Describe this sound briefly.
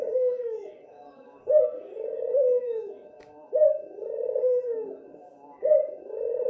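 Barbary dove (ringed turtle dove) cooing over and over.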